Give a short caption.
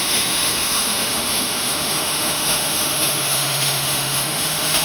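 MIG welder's arc burning steadily with a continuous crackle as a cover strip is welded in along the liner edge of a dump body's sidewall.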